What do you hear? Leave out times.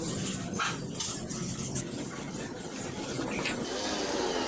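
Small metal clicks and taps as a tool works on parts of a Regnis sewing machine head, three sharp clicks standing out.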